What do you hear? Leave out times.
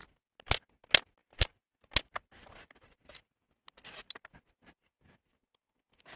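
Scriber scratching lines into an aluminum plate along a steel rule, in short scraping strokes.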